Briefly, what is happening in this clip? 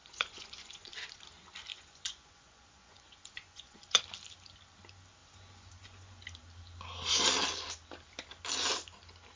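A person eating black bean noodles (jajangmyeon): chewing.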